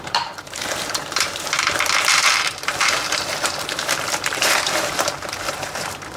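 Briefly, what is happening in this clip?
Plastic bag of frozen peas crinkling as it is handled and tipped, with frozen peas pattering into a measuring cup.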